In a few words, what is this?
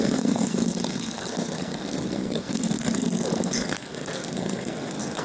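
toy car motor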